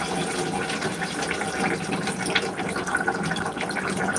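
A thin stream of water poured from a metal kettle into a cooking pot of sautéed green beans: a faint, steady trickle as a little water is added to the stew.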